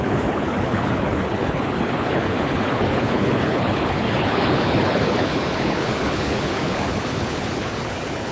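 Small ocean waves breaking and washing up a sandy beach: a steady surf hiss that swells to a peak about halfway through as a wave breaks, then eases back.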